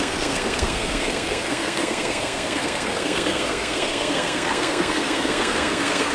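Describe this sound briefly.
Shallow rocky stream flowing and splashing over stones, a steady rush of water, with a few soft low thumps here and there.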